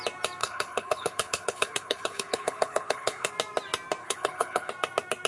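A knife blade scraping scales off a carp on a wooden board in fast, even strokes, about six or seven sharp rasps a second, which stop shortly before the end.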